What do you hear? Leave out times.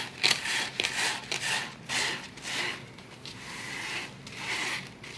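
Sandpaper strip scraping and rubbing in irregular strokes as it is wound by hand onto a Flatmaster drum sander's drum, with palms sliding over the paper.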